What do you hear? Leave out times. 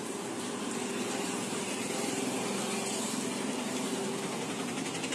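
Malpua batter deep-frying in a large wok of hot oil: a steady sizzle and bubbling, over background voices and street traffic.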